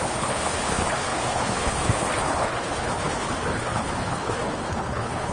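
Steady rushing outdoor background noise of wind and street traffic, even and unbroken.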